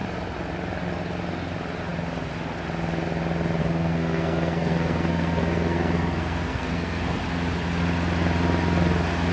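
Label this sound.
boat engine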